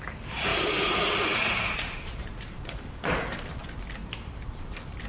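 A rushing hiss that swells and fades over about a second and a half, then a single sharp knock, with faint scattered clicks throughout.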